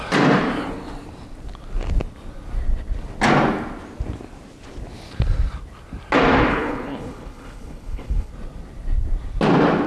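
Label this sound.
cornhole bag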